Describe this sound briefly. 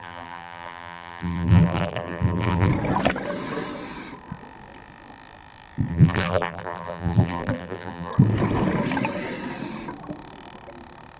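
Underwater breathing through a scuba regulator.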